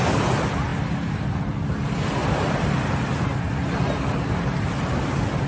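Small waves washing onto a sandy beach, with wind blowing on the microphone; the wash swells and eases every second or two.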